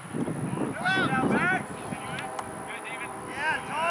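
Ultimate frisbee players shouting to each other during play: short, high-pitched yells about a second in and again near the end.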